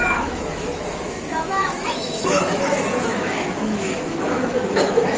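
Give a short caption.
Indistinct chatter of visitors in a crowd.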